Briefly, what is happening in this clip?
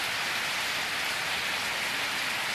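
Heavy rain pouring down steadily in a tropical thunderstorm downpour.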